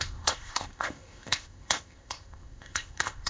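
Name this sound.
nail gun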